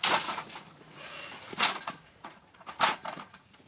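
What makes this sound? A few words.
greenhouse frame work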